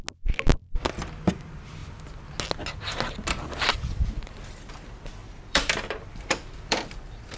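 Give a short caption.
Sharp clicks and knocks from an inkjet printer being handled.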